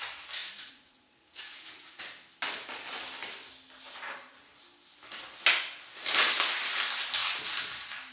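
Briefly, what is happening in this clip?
A sheet of white paper being crumpled and squeezed into a ball by hand: crackling rustles in four bursts.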